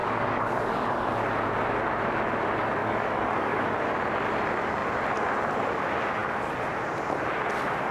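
Steady, loud outdoor roar with no beat or voices, and a faint low hum under it for the first three seconds or so.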